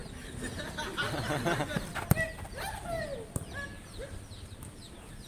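Futsal players calling out during play, with one sharp kick of the ball about two seconds in and a lighter knock about a second later. Small birds chirp throughout.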